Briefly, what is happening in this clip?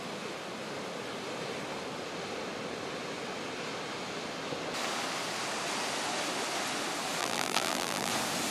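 Ocean surf breaking and washing in, a steady rushing noise.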